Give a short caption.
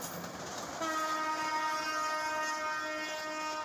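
Meter-gauge passenger train running past at speed, its wheels rumbling on the rails.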